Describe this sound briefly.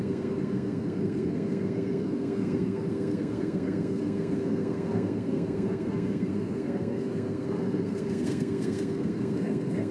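Cabin noise of a Boeing 737-300 on its landing approach, heard from a window seat beside its CFM56-3 engine: a steady rush of engine and airflow noise with a constant hum, unchanging throughout.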